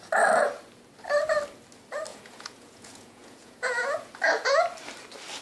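French bulldog puppy whining and yipping impatiently, about six short calls that bend in pitch, the loudest near the start and a quick pair about three and a half seconds in.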